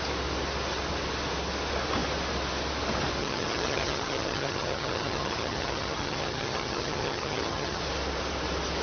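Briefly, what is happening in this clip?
Floodwater rushing over and around a submerged low-water bridge, a steady loud wash heard from inside the cab of a Land Rover Defender 110 as it drives across.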